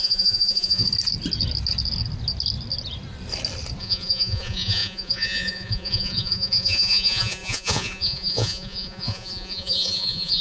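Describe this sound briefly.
An insect trilling steadily at a high pitch, over a low rumble, with a couple of brief knocks and rustles.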